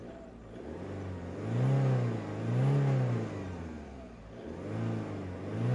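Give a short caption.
Peugeot 206's 2.0 HDi PSA DW10 four-cylinder turbodiesel, first heard faintly at a distance with two brief surges of throttle.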